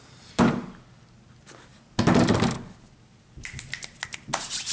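A padded mailer being handled: a sharp thump about half a second in, a longer burst of rustling around two seconds in, then a quick run of crinkles and taps near the end.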